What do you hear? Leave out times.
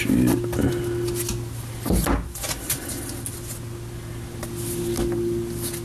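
Baseball trading cards handled and sorted by hand: scattered taps and clicks of cards on a desk.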